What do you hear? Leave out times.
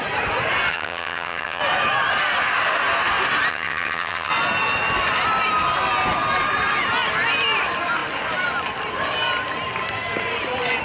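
Spectators' mixed chatter and calls at a ballfield: many voices talking over one another at a low level, with no single loud event.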